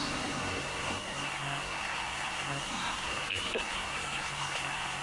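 Steady outdoor background hiss at a northern goshawk nest, with faint small-bird chirps near the start. About three and a half seconds in, a short cluster of three quick sharp sounds comes as the adult goshawk launches off its perch and flies away.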